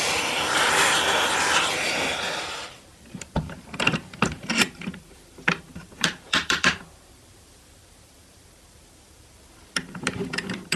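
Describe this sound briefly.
Homemade drill press running with a Forstner bit boring into a small hardwood block: a steady motor whine that dips briefly a few times as the bit bites.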